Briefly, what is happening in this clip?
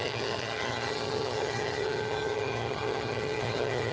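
DeWalt DW735 thickness planer with a Shelix helical cutterhead and its chip impeller removed, running steadily while planing a board.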